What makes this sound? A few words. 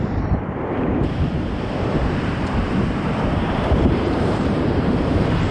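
river rapids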